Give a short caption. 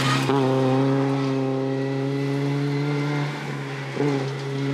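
Honda Civic FN2 rally car's 2.0-litre four-cylinder engine at high revs on a tarmac stage, sounding in three separate passes.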